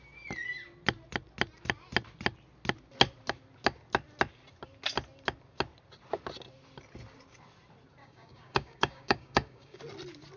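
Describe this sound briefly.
Cleaver chopping cucumbers on a wooden chopping block.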